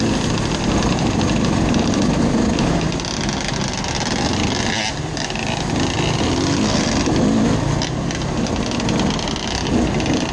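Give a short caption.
Dirt bike engine running steadily under load as the bike rides a muddy trail, heard close up from the rider's helmet.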